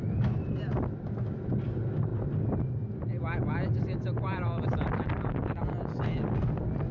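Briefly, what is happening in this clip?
Roller coaster train running on its track, heard from inside the car: a steady low rumble with wind on the microphone, and riders' voices and shouts over it.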